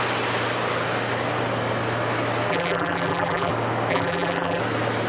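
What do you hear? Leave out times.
Tank's diesel engine running steadily as the tank drives across the ground.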